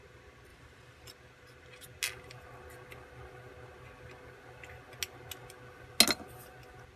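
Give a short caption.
Needle-nose pliers working the thin cut aluminum of a bottle, giving a few sharp metallic clicks and taps.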